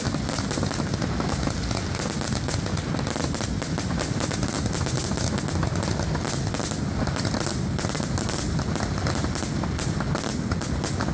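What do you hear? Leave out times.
Fireworks display: a rapid, unbroken barrage of bangs and crackles from many aerial shells bursting at once, over a steady low rumble.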